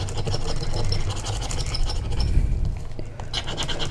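Rapid scratching as a thin tool rubs the silver coating off a scratch-off savings-challenge card, many quick strokes. It pauses briefly about three seconds in, then resumes louder.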